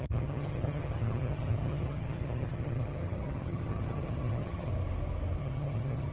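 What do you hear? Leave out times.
Motorcycle running at a steady cruise: a constant engine drone mixed with wind noise.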